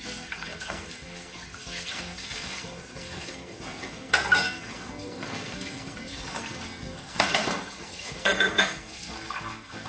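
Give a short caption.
Glasses and plates being washed under a running tap in a stainless steel sink: water running steadily, with several sharp, ringing glass-and-dish clinks.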